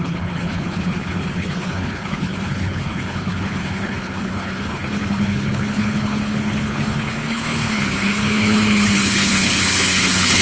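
Diesel pulling tractor's engine running steadily at the starting line, then throttling up about seven and a half seconds in. A high whine climbs steeply and the engine grows louder as the turbocharger spools up for the pull.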